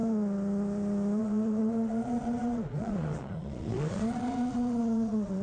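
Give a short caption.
FPV quadcopter's electric motors and propellers whining, the pitch rising and falling with the throttle.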